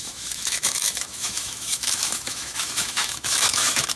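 Thin foam packing sleeve rustling and crinkling as it is handled and slid off a router, with scattered crackles and a louder rustle about three and a half seconds in.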